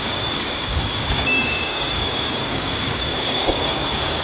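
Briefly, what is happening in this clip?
A steady high-pitched insect drone over low rustling and handling noise.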